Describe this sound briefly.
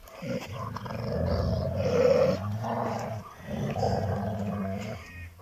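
Large shepherd dogs growling at each other in long, low rumbles.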